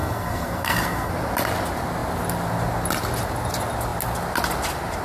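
Pickleball paddles striking the hard plastic ball in a rally: a series of sharp pops about a second apart, over steady low background noise.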